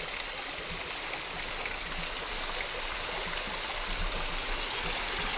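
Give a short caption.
A small waterfall at low flow, thin trickles of water pouring off a rock ledge and splashing into a shallow pool, giving a steady hiss of falling water.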